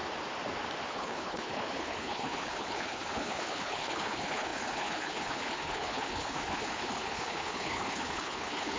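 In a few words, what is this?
river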